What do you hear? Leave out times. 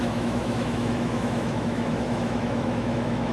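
Steady engine drone with a constant low hum and no clear changes.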